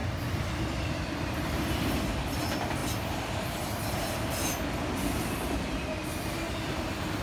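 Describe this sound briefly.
A Norfolk Southern freight train's lead locomotive, a GE AC44C6M, sounds its horn as it approaches the crossing.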